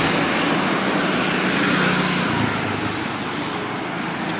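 A police van driving past: a steady engine hum with tyre and road noise, loud for the first two and a half seconds or so, then dropping away.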